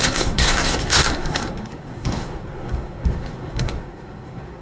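Foil wrapper of a Panini Prizm trading-card pack being torn open and crinkled for about the first second and a half, followed by a few soft clicks as the cards are handled.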